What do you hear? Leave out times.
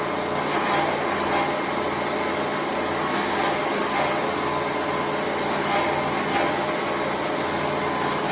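Bench drill press running with a steady motor hum while its bit drills into small wooden blocks held in a jig, with scattered sharp clicks and knocks.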